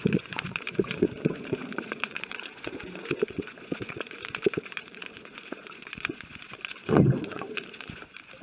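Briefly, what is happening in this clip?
Underwater sound on a rocky reef: a dense, steady crackle of fine clicks.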